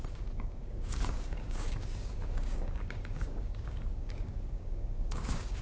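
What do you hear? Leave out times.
Newspaper rustling and crinkling as its pages are handled and lifted, in irregular bursts, over a low steady rumble of a train carriage.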